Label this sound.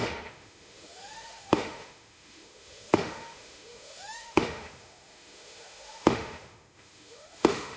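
fireworks cake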